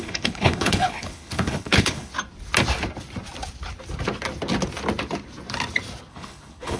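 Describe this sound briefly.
Hard plastic knocking and thunking as a plastic upper radiator cover is worked and pressed into place over the radiator support. The knocks come irregularly.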